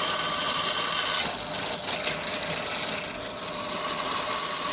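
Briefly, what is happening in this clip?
Bench drill press running steadily, its bit boring holes through the steel tang of a knife blank held in a drill-press vise.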